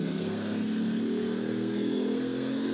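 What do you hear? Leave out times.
Aprilia 660 parallel-twin motorcycle engine through a ZIIV Project aftermarket exhaust, running on a roller dyno. The revs rise and fall several times.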